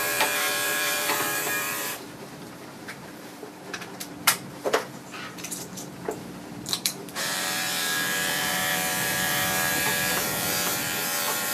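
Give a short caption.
Electric dog grooming clippers running with a steady buzz as they shave the dog's coat.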